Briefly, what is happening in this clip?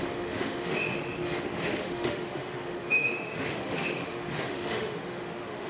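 Yellow JR West 115 series electric trains running past, wheels clicking over rail joints in a quick uneven rhythm with ringing tones from the wheels.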